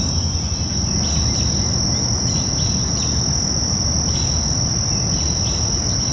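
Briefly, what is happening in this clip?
Insects calling: a steady high-pitched trill throughout, with shorter chirps from other insects repeating irregularly a little lower in pitch.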